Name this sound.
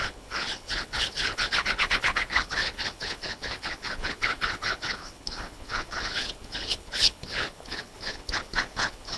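plaster cloth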